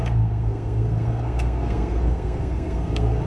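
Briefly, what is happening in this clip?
A steady low rumble, like a vehicle engine running close by, with a few faint, sharp clicks of a small screwdriver turning screws into a plastic toy house.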